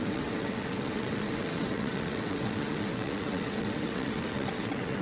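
Steady hum of running machinery, with a constant mid-pitched tone over an even rushing noise.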